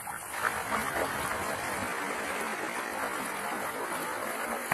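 Sea water washing and sloshing against the kayak's hull and the rock walls of a narrow gap, a steady rushing wash with a few sharp clicks in it.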